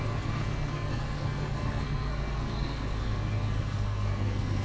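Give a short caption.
International DT466 diesel engine of a straight-piped school bus with no muffler, running steadily under way, heard from inside the cab.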